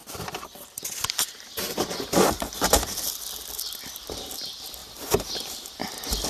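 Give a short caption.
Plastic interior trim of a BMW E60 being worked loose by hand: a long irregular run of clicks, knocks, scrapes and rustles as panels and their clips are pulled and handled.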